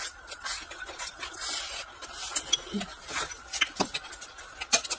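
Close-up eating sounds: chopsticks scraping rice from a porcelain bowl and chewing, with scattered light clicks of chopsticks and a spoon against the dishes.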